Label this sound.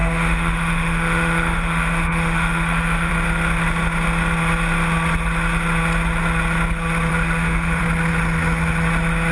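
engine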